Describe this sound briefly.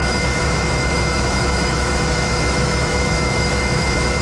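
AgustaWestland AW101 helicopter's turbine engines and rotor running in flight: a steady loud drone with a constant high whine.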